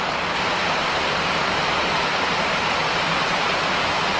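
Steady rushing noise of airflow and air-conditioning on the flight deck of a Boeing 767-300ER in flight, with a faint low hum underneath.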